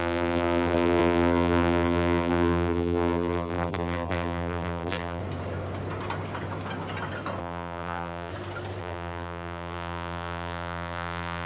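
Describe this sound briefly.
John Deere 9510R four-wheel-drive tractor's diesel engine running under load as it pulls a 30-foot Landoll vertical tillage tool past.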